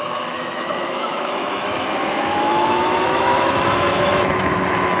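Electric dirt bike's motor whining, rising in pitch and getting louder as the bike speeds up, then holding steady, over a rush of wind and road noise.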